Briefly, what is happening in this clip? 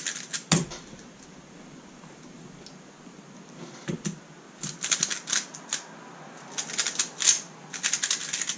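Rapid clicking of a Thunderclap v3 M magnetic 3x3 speedcube being turned fast.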